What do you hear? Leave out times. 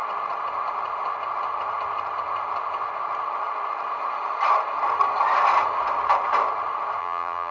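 ESU LokSound 5 sound decoder in a Jouef HO model of the SNCF X4700 diesel railcar, playing a steady diesel engine idle through the model's small speaker, thin and mid-pitched.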